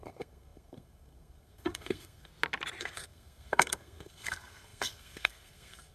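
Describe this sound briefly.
A string of irregular clicks, knocks and scrapes: plastic and metal camping coffee gear (an AeroPress Go and a Jetboil cup) being handled and set down on a wooden table.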